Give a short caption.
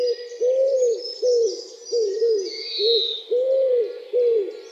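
Common wood pigeon cooing.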